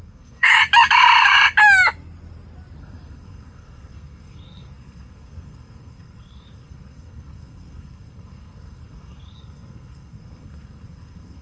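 Junglefowl rooster crowing once, about half a second in: a short crow of about a second and a half. Faint high chirps from a small bird follow a few times.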